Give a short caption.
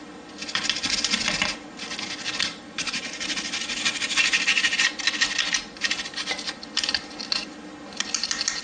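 Nylon brush scrubbing a Glock 19's frame and its metal parts, freshly sprayed with Ballistol: runs of quick, irregular scratching strokes with short pauses between them.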